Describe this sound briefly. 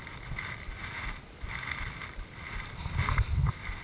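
Movement Response X skis carving turns through deep powder snow: a repeated swish and hiss of snow spraying with each turn over a low rumble.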